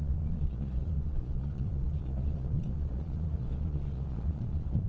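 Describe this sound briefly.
Car driving on a snow-covered road, heard from inside the cabin.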